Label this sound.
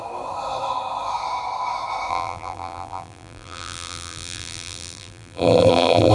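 sigh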